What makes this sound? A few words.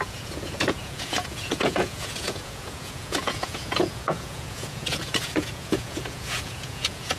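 bamboo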